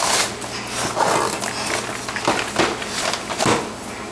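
Gift-wrapped cardboard box being handled: paper rustling, with a few sharp knocks as it is set down on a tile floor, the loudest near the end.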